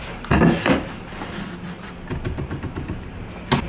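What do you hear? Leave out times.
A few clicks and taps as a router bit is fitted.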